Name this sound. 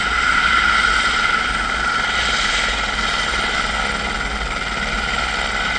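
helicopter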